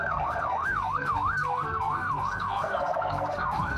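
Police car siren in a fast yelp, its pitch rising and falling about three times a second.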